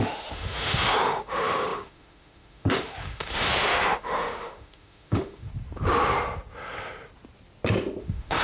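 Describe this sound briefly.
A man's hard breathing through a set of heavy barbell deadlifts.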